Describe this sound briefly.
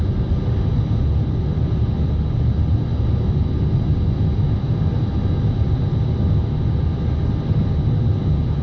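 Cockpit noise of an Airbus airliner taxiing with its jet engines at idle: a steady, loud low rumble with a few faint steady whines above it.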